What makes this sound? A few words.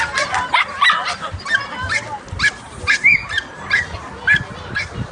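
dog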